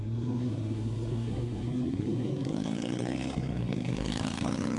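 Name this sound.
motorcycle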